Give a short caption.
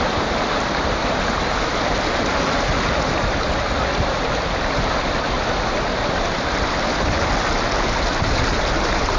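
Floodwater rushing down a flooded street, a steady rushing noise.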